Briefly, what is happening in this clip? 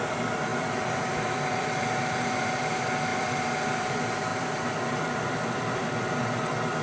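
Fume extraction fan running steadily with a faint whine, drawing off smoke while a laser cuts slots in Kydex.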